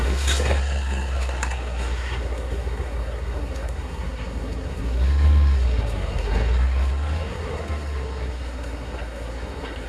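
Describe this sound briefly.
Pickup truck's engine running under load while it pushes snow with a front-mounted plow.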